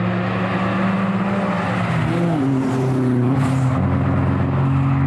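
Two competition cars, a white sports car and a blue Subaru Impreza rally car with its flat-four engine, driving up past under hard acceleration. The engines are loud, and their pitch drops and climbs again with gear changes about two and three and a half seconds in.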